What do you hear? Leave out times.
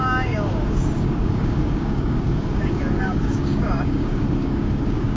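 Steady engine drone and road noise of a VW Winnebago Rialta motorhome cruising at highway speed, heard from inside the cab. Short high chirps or squeaks come through now and then.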